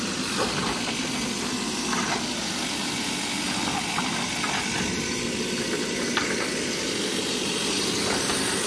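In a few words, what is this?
backhoe loader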